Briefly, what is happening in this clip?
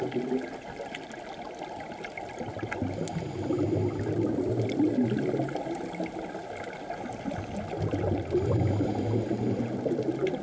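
Scuba regulator exhalation.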